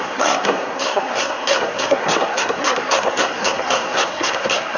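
Hand socket ratchet clicking in an even series, about three clicks a second, as it undoes a car's front seat bolt.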